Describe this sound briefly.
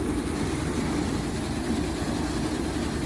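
NSG 930 combine harvester running steadily under load, its engine and corn header working together, with the header's auger turning and feeding in cut dry corn stalks.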